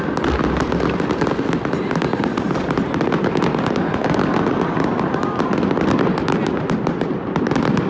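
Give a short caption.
Fireworks in a dense, continuous barrage of crackling and popping with repeated deep booms.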